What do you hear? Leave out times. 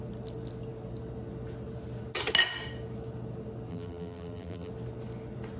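Stainless serving utensils (a squeeze-release scoop and a knife) clinking against a glass mixing bowl.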